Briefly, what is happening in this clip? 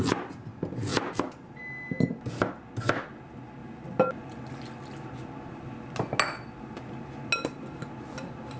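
Kitchen knife chopping raw kabocha squash on a wooden cutting board.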